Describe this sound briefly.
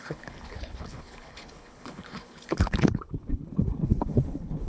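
Water splashing and lapping at the surface close to the microphone.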